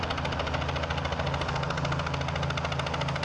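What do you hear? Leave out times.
Robinson R44 helicopter hovering close by and settling onto the ground, its two-blade main rotor chopping in a fast, even beat over the engine's running.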